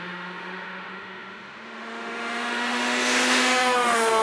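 A car approaching at speed and passing close by, its engine growing louder over a couple of seconds. The engine note drops in pitch as the car goes past, about four seconds in, and then falls away abruptly.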